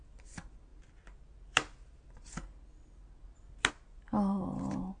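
Tarot cards tapped and set down on a table: five or so separate sharp clicks spread over about four seconds. A short hummed 'mm' comes near the end.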